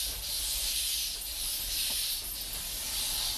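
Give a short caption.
Double Fairlie narrow-gauge steam locomotive moving slowly at low speed.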